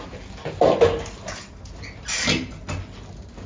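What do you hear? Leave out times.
Several knocks and thumps, like doors or cupboards being shut.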